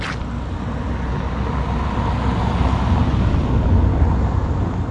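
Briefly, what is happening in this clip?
A car driving past.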